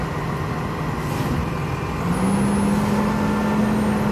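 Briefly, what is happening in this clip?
Utility bucket truck's diesel engine running steadily.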